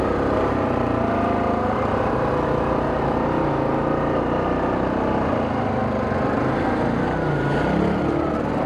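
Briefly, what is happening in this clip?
Single-cylinder ATV engine running steadily under way on a trail.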